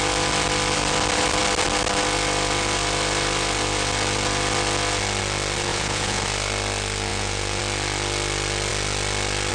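A loud, steady buzzing hum of several constant tones over a hiss, unchanging in pitch.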